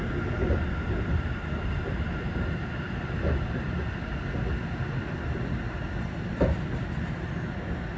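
Sendai Subway Tozai Line 2000-series linear-motor metro car heard from inside the cabin while running: a steady rumble of wheels and running gear with a faint high tone over it. A single short knock sounds about six seconds in.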